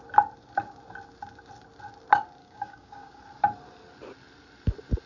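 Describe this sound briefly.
Wooden spatula stirring food in a frying pan, with repeated knocks and scrapes against the pan and a faint sizzle. A steady tone comes and goes with the stirring.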